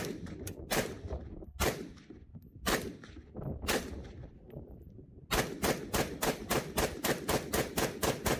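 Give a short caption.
Lead Star Arms Grunt AR-15 pistol with a 10.5-inch barrel in .223 Wylde, fired semi-automatically. First comes about half a dozen loud shots, spaced unevenly.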